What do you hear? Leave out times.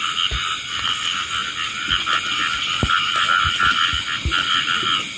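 A steady, flickering chorus of frogs calling from the flooded rice paddy at night. A few soft low knocks from the bait and hook being handled sound over it.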